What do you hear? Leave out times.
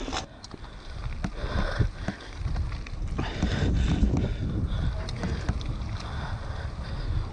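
Wind buffeting the helmet or bar-mounted action camera's microphone while a mountain bike descends a dirt trail at speed, with the tyres rumbling over the ground. The rush surges and drops as the speed changes.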